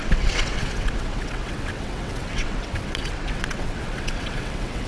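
Steady rush of river water, with a few faint clicks and rustles from the salmon being handled.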